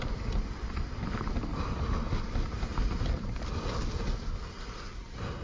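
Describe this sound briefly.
Mountain bike riding fast down a dirt trail: tyres rolling over the dirt, wind rushing over the camera's microphone and the bike rattling over bumps.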